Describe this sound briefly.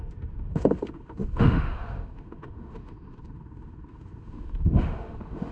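Handling noise on a plastic fishing kayak: a few knocks and scraping bumps.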